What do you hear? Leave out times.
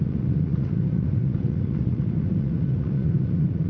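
Cabin noise of a Boeing 737-800 climbing out just after takeoff: a steady low rumble of its CFM56-7B engines at climb thrust mixed with airflow over the fuselage, heard from a window seat over the wing.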